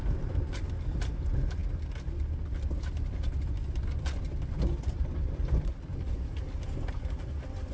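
Land Rover Defender driving slowly over a rocky, wet track, heard from inside the cabin: a steady low rumble with frequent knocks and clicks of stones under the tyres and suspension.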